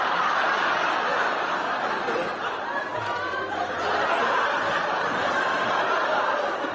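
Studio audience laughing, a dense, sustained crowd laugh that eases a little near the end.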